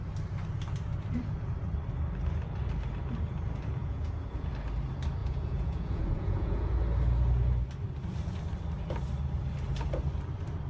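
Pilot boat under way with its engines running: a deep, steady rumble that swells for a second or so past the middle and then drops off suddenly, with a few light knocks over it.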